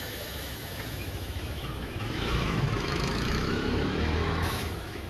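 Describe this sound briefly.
Pneumatic bead breaker on a Coseng tyre-changing machine hissing with compressed air as it pushes a car tyre's bead off the rim.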